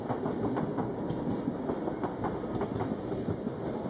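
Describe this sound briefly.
Passenger trains running close by: wheels clattering over rail joints and points with a steady rumble, and a faint wheel squeal now and then. The sources are a rake of DB Intercity coaches leaving the station and four coupled NS Koplopper (ICM) electric multiple units running out beside it.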